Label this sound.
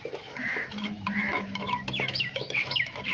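bird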